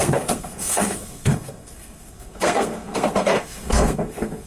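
Kitchen refrigerator being used: several short knocks and clicks as things in it are handled, then a louder thump about four seconds in as the door is shut.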